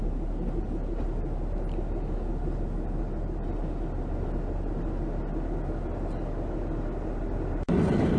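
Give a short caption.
Narrow-gauge passenger train running, a steady rumble of coach wheels and running gear on the track.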